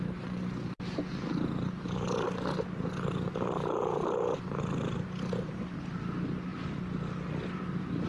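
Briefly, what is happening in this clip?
Orange-and-white tabby cat purring steadily and loudly while being stroked.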